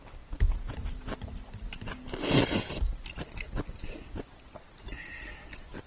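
Close-miked eating of cold naengmyeon noodles: wet chewing and mouth clicks throughout, with a loud slurp of noodles about two seconds in and a shorter one near the end.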